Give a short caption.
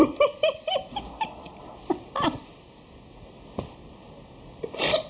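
Kitten mewing in short, quick cries.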